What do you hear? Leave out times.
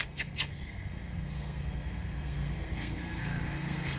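Cats chewing wet cat food.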